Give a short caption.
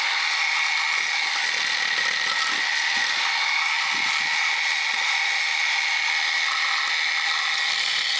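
Corded reciprocating saw fitted with a scraper blade, running steadily as it chatters against a boat's outdrive and scrapes barnacles off.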